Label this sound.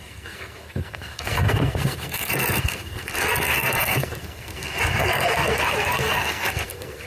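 fishing reel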